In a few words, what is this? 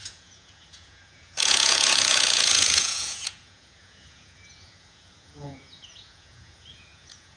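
ratchet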